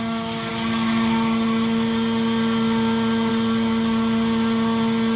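Large three-phase brushless electric motor spinning a propeller at a steady high speed under load, producing about 1.65 kg of thrust: a loud, even drone with a strong hum and a stack of higher overtones that holds constant.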